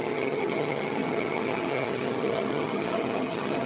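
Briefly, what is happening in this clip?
Seibu Ikebukuro Line electric commuter train passing at close range: a steady rumble of wheels on rails.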